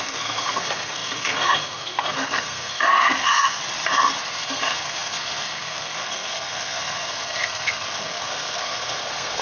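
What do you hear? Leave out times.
Onion, tomato and coriander paste sizzling in oil in a metal kadhai.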